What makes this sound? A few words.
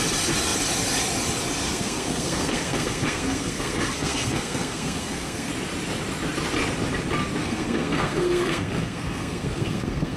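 steam train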